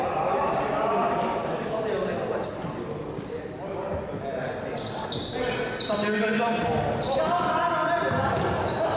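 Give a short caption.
Indoor basketball game: players' voices calling out across the court, a basketball bouncing, and short high squeaks, all echoing in a large gym.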